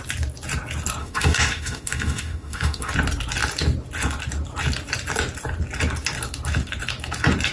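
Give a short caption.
A cat gnawing a raw duck foot.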